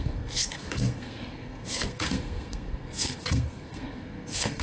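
Trading cards being slid one by one from the front of a hand-held stack to the back. Each move gives a quick pair of light swishes and snaps of card stock, four times at about one every second and a quarter.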